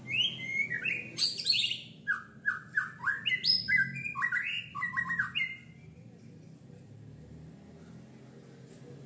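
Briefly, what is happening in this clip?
White-rumped shama singing.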